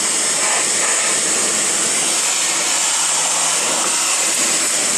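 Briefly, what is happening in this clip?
Pressure washer spraying: a steady, loud hiss of the water jet striking the car, with a few brief louder spatters as the spray moves.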